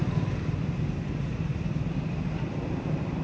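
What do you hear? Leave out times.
Steady low rumble of a motor vehicle engine running, with a faint steady high hum above it.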